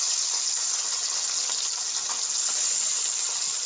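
Small mourola fish, freshly dropped into hot mustard oil in a metal kadai, sizzling with a steady high hiss.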